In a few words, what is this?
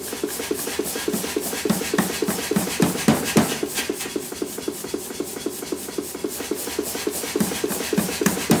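forging hammer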